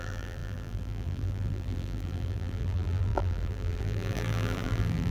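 Low, steady engine rumble that slowly grows louder, with a faint tick or two.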